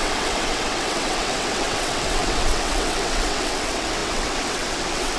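A multi-level spillway waterfall rushing steadily: a loud, even wash of falling water with a low rumble underneath.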